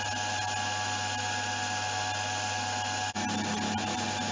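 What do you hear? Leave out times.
Milling machine running loudly with a steady hum and whine, spot-facing a BSA Bantam's aluminium crankcase.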